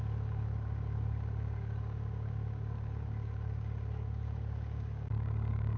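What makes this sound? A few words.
boat engine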